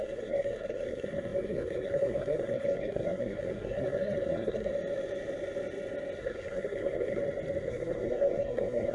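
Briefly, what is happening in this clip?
Steady underwater rumble with a constant hum, muffled by an action camera's waterproof housing during a scuba dive.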